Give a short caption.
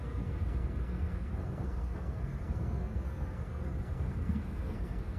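Running noise of a Metrolink commuter train heard from inside the moving coach: a steady low rumble of wheels on the rails.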